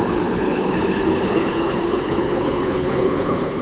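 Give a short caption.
London Underground 1996 Stock train's traction motors whining as the train accelerates.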